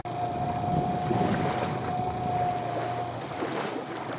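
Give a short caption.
Small open fishing boat's engine running steadily under way, with wind on the microphone and water rushing along the hull.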